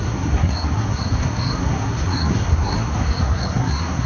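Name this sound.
insect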